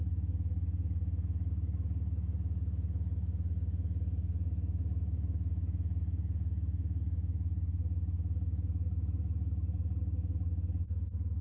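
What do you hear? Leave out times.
A 2005 Jeep Wrangler TJ's 4.0 L inline-six engine idling steadily, heard from underneath the vehicle near the exhaust.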